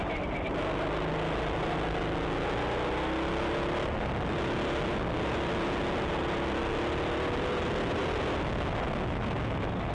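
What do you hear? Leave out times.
Loud go-kart motor heard from on board the kart, its pitch rising and falling again and again as the kart speeds up on the straights and slows for the corners, over steady road and wind noise.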